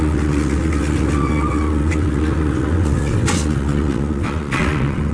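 Steady mechanical hum with a faint held tone, and two soft knocks about three and four and a half seconds in as the hydraulic elevator's doors close.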